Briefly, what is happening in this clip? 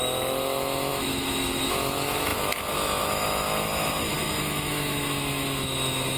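Motorcycle engine heard from an onboard camera, its pitch climbing and falling over and over as it accelerates and backs off through a run of bends, over steady wind and road noise.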